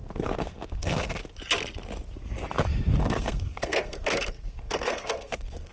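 Boots crunching through snow and crusted ice in a run of uneven steps, then the plastic tip-up being handled as it is lifted off the ice hole.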